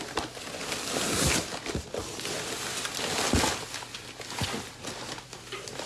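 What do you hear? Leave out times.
Plastic bag and candy wrappers crinkling and rustling as hands rummage through a cardboard box, with a couple of soft knocks.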